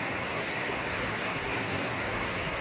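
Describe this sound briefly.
Steady rain falling, with scattered sharper drop ticks.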